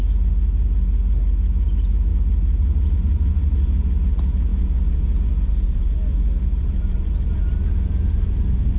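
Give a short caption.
Jeep Grand Cherokee's engine and drivetrain running at low speed with a steady, deep low hum as it crawls along a dirt trail.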